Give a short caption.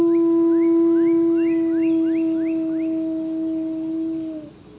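Wolves howling.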